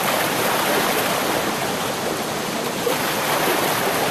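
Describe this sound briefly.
Water lapping.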